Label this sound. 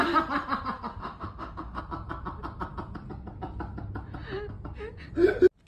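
cat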